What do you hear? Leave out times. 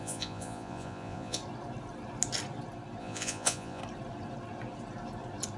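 Eating boiled blue crab: scattered sharp clicks and cracks of crab shell being picked and pulled apart, along with chewing.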